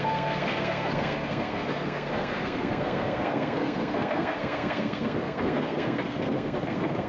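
A passenger train running along the track, with a steady noise of wheels on rails.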